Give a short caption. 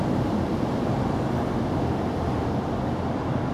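Steady low rumbling background noise.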